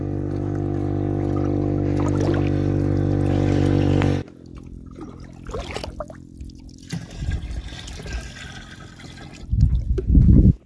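Water poured from a small jug into a plastic jerrycan, a steady pour with a hollow tone that swells slightly and stops abruptly about four seconds in. Then a plastic jerrycan held under a pond's surface fills with soft gurgles, and a loud burst of glugging comes near the end.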